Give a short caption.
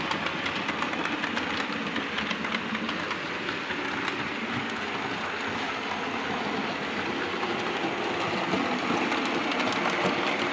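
Model railway trains running on the layout: the whir of small electric locomotive motors with wheels clicking over the rail joints.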